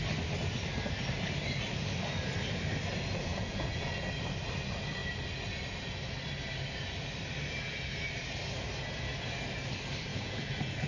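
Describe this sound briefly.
Empty covered hopper cars of a CP Rail grain train rolling steadily past.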